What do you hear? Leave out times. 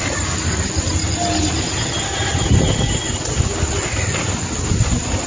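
Outdoor ambience as light rain tapers off: a steady high-pitched insect drone, a few faint bird chirps, and irregular low rumble of wind on the microphone.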